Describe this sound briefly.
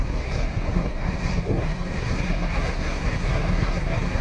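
Jet airliner engines as the plane comes in to land, loud and steady.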